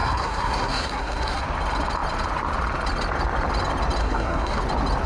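Road noise inside a truck's cab driving slowly on a rough dirt road: a steady low rumble with scattered small rattles and knocks.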